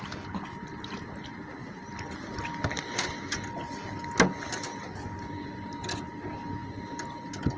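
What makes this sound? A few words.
water splash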